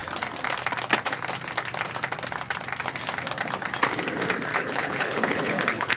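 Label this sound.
crowd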